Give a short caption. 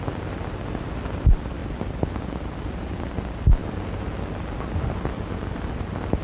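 Surface noise of an old film's optical soundtrack.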